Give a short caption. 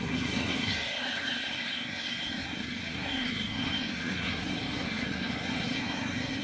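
Stationary engine of a small sawmill running steadily, driving the belt-driven circular saw blade, with a constant low hum and higher whirring on top.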